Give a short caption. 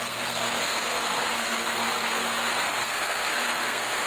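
O scale model trains running on the layout, under a steady background of indistinct crowd chatter.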